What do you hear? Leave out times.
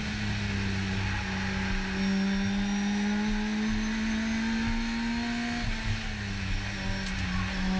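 Racing car engine at high revs, heard from inside the cockpit. Its note climbs slowly and steps down several times as gears are changed, over constant wind and road noise.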